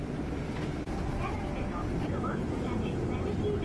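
City bus engine and road rumble heard from inside the passenger cabin, running steadily, with faint voices in the background.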